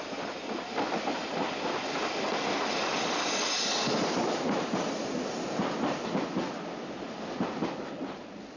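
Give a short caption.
Steam locomotive chuffing as it approaches.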